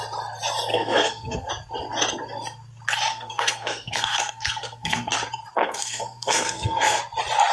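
Crunchy reshaped ice, heavily coated in matcha powder, bitten and chewed in big bites: a dense, irregular run of sharp crunches. A faint low steady hum lies underneath.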